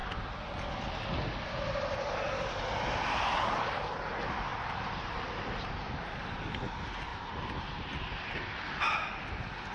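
Highway traffic going by close, a steady rush of tyres and engines, with one vehicle passing about two and a half seconds in.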